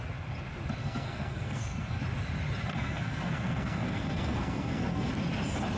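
LMS Ivatt Class 2 2-6-0 steam locomotive 46521 and its passenger coaches running towards the listener on the rails. A low rumble with scattered wheel clicks grows steadily louder as the train approaches.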